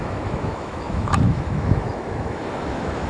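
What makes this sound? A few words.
wind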